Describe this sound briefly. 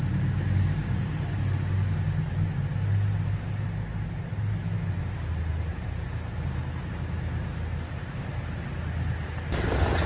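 A low engine rumble with a steady hum that shifts in pitch a few times.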